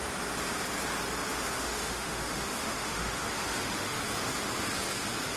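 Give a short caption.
Loud, steady construction-site noise.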